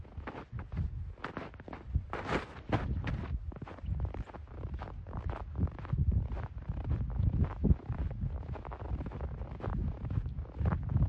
Soundscapes > Nature
snow walking
some footsteps sounds of me in the snow. recorded off my iPhone
cold, crunch, feet, foley, foot, footstep, footsteps, freeze, frost, ice, snow, snowy, step, steps, walk, walking, winter